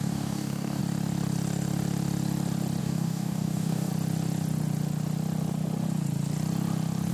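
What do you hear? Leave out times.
An engine running steadily.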